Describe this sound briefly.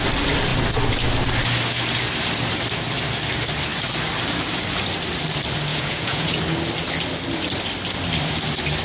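Snowstorm precipitation pattering steadily on surfaces, a dense run of small ticks over a hiss.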